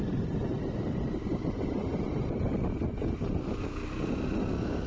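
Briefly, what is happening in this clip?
Honda Bros 150's single-cylinder four-stroke engine running at a steady pace while the motorcycle is ridden, heard from the saddle.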